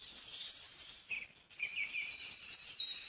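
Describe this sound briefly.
Birdsong: small birds chirping and singing almost without pause, with several fast, high trills.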